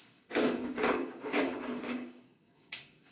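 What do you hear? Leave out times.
Clicks and knocks from a whiteboard marker being handled at the board: two quick clicks.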